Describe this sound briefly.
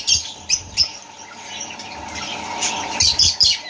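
Small parrots chirping over and over in short, high calls.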